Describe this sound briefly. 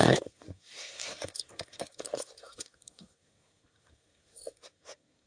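Young jagdterrier digging at a burrow with its muzzle and teeth pushed into the hole: irregular short bursts of breath and scraping in the soil.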